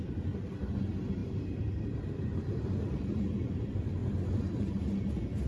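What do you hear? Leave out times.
Steady low rumble of ethanol tank cars on a freight train rolling past close by, their steel wheels running on the rail.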